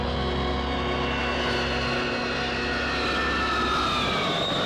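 Four-engine jet airliner landing: the engines' whine falls in pitch as it passes, and a rushing jet noise swells near the end.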